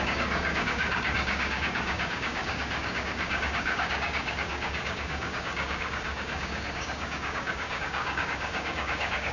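South Australian Railways 520-class 4-8-4 steam locomotive working hard uphill, its rapid exhaust beats fading as the train pulls away.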